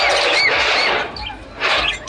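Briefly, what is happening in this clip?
Flock of budgerigars chirping and chattering: many quick rising-and-falling chirps overlapping, mixed with harsher squawks.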